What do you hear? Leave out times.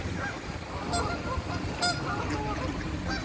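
Canada geese honking from a flock on the water: several short honks scattered through.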